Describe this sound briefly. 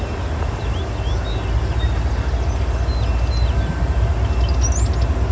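Birds chirping in short, scattered calls over a steady low rumble that grows slowly louder.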